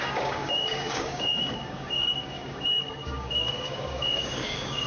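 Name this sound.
forklift beeper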